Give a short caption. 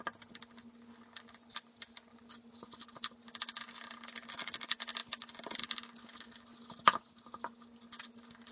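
A microfiber towel rubbing silver polishing compound across a silver plate, a continuous scuffing with irregular small clicks and ticks as the plate shifts under the hand.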